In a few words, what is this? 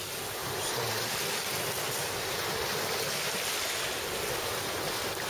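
sea waves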